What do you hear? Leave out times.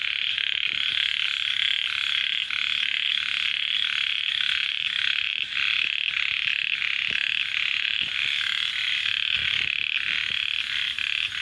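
A tiny frog, no bigger than a little fingertip and patterned like a narrow-mouthed frog (locally called 'khit kha kham'), calling at night.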